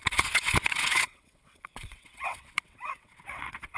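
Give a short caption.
A dog swimming in a river: water sloshing and gurgling around it.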